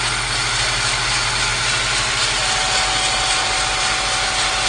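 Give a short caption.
Steady hiss over a low electrical hum, the noise floor of an old film-to-tape transfer, with no train sounds.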